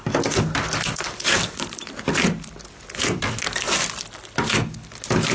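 Hands kneading and folding a large mass of soft slime mixed with clay, giving off crackling, popping clicks in irregular clusters, a few every second.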